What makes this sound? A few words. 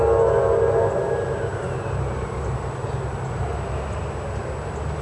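train horn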